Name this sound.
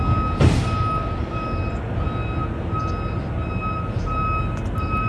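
reversing alarm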